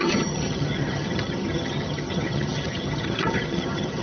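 Steel slotted skimmer knocking against the cooking vessels while rice is ladled into a clay pot: a sharp metallic clink with a brief ring just after the start, and a second sharp click about three and a half seconds in, over a steady background hiss.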